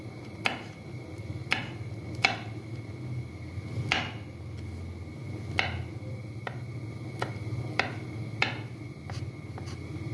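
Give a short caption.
Chef's knife chopping almonds and pistachios on a wooden cutting board.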